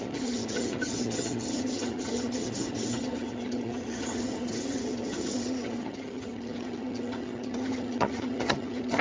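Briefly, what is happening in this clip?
Quick hand strokes rubbing or sanding on a surface, in runs with pauses between them, over a steady low hum.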